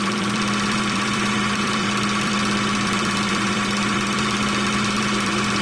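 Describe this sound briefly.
16mm film projector running: a steady mechanical whir with a constant hum that never changes in pitch or level.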